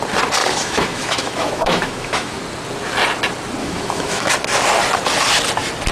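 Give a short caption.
Zips on soft nylon carry cases being pulled open and closed in several strokes, with fabric rustling and small handling clicks.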